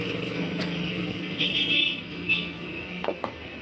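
Steady engine-like background hum, with a few sharp clicks and crinkles of plastic packaging being handled.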